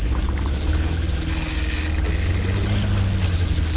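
Boat engine running steadily, a low hum that wavers slightly in pitch, with a wash of water noise over it.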